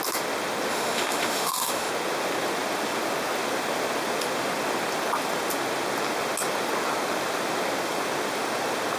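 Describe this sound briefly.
Leopard tortoise biting and chewing a thornless prickly pear cactus pad.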